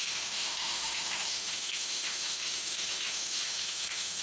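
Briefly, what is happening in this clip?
Shower water spraying down onto a wet tiled floor and onto feet in soaked socks: a steady splashing hiss full of fine crackles.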